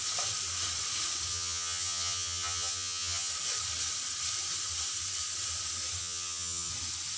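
Diced carrots and sliced onion sizzling in oil in a metal pan as they are stirred with a wooden spatula: a steady frying hiss with a few faint ticks.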